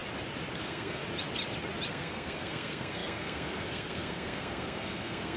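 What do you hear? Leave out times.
Steady rushing of a waterfall.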